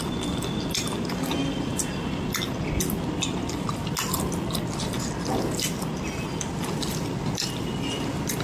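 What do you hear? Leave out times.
Close-miked eating sounds of a person chewing a mouthful of rice and chicken curry eaten by hand, with wet mouth clicks several times over a steady low background.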